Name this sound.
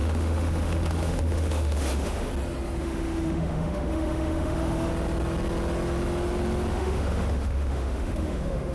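car engine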